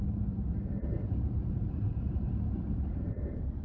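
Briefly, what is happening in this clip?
A car driving on the open road, heard from inside the cabin: a steady, loud low rumble of engine and road noise.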